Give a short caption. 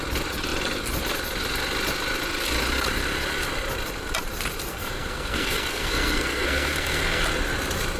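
Hero Xpulse 200 4V's single-cylinder engine running under way.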